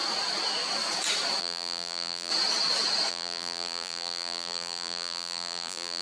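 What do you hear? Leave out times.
Steady high-pitched insect drone.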